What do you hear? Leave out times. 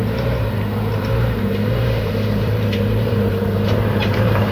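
Pickup truck engine idling with a steady low hum that grows slightly louder, with a few faint ticks over it.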